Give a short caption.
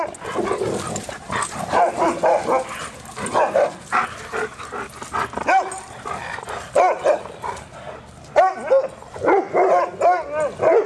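Several dogs playing together, barking and yipping in short calls that come in quick clusters throughout.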